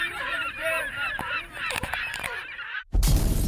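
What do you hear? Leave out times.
A flock of gulls calling constantly, many cries overlapping.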